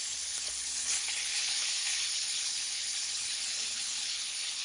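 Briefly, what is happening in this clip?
Ground beef sizzling in olive oil in a stainless steel frying pan as more raw meat is pressed in by hand.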